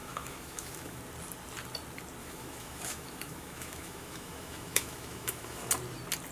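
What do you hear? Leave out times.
A man quietly chewing food with his mouth closed.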